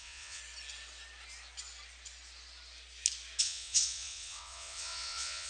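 Gymnasium background with a steady low hum and faint distant voices, broken by three short, sharp impacts about three to four seconds in. A man starts speaking at the very end.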